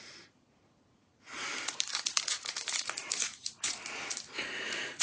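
Individually wrapped Toxic Waste sour candy's wrapper being torn open and crinkled, starting about a second in as dense crackling with one sharp snap near the end.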